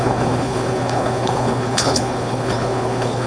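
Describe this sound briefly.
A razor blade scrapes and clicks against a welded steel sprocket hub, cutting away stuck electrical tape. There are a few sharp metallic clicks.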